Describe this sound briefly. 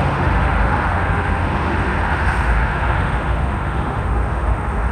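Rural morning outdoor ambience.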